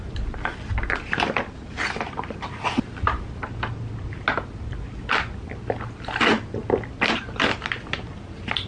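A plastic spout pouch crinkling and crackling in short, irregular crackles as it is squeezed and drunk from.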